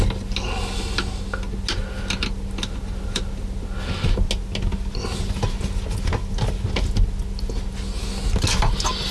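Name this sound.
plastic fittings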